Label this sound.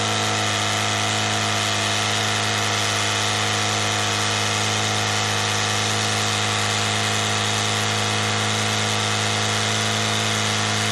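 motorcycle engine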